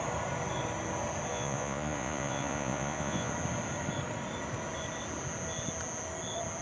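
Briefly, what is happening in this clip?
Distant jet airliner engines making a steady rumble that slowly fades, with a high, continuous wavering trill and short regular chirps running over it.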